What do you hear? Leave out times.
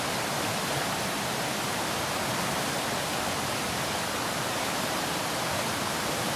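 Shallow rocky river rushing over rapids: a steady, even rush of white water.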